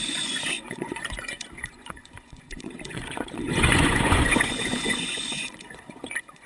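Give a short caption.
Underwater water noise on a camera housing as a spearfisher swims over a reef.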